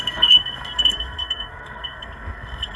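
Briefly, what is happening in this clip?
Small metal jingling from a dog's collar as it bounds through snow.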